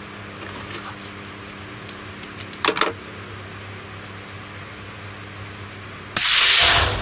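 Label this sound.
suppressed rifle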